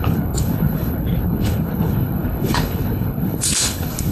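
A Jindo-mix dog chewing a rib treat: scattered sharp crunches and clicks of teeth on bone, with two loud crunches close together about three and a half seconds in.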